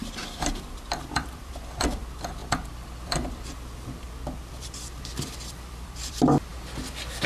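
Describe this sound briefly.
Small steel parts of a ratchet head clicking and clinking as it is handled and reassembled.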